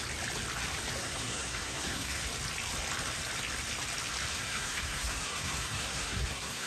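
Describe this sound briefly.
Water running steadily for a pet monkey's bath, with a few soft knocks.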